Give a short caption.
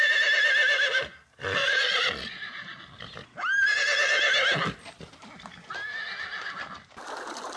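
Horses whinnying: four long, wavering neighs, three loud and a fourth fainter.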